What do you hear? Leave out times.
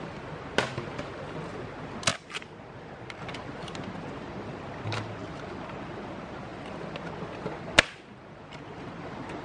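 Irregular sharp knocks and clicks over a steady background hiss.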